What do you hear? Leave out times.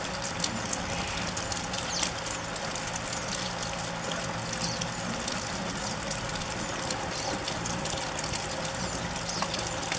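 A crowd of rufous hummingbirds at a nectar feeder: a steady buzz of wings with many small chipping ticks.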